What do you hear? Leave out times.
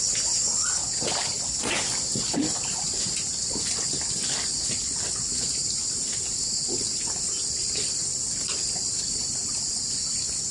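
A faint, steady, high-pitched chorus of insects trilling, with a few sharp clicks and knocks scattered through it.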